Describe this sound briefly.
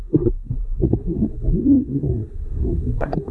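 Muffled underwater sound of a snorkeler spearfishing.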